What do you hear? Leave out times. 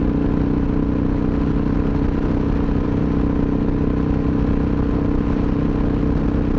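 Harley-Davidson V-twin motorcycle engine running steadily while under way.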